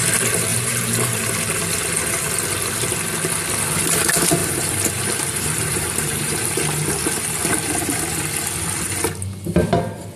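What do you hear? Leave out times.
Kitchen tap running into a metal cooking pot of rice in the sink, filling it with water.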